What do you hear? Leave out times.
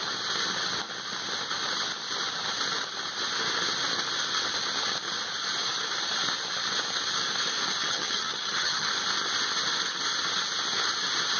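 Black Cat Peach Tree Fountain, a ground fountain firework, spraying sparks with a steady hiss.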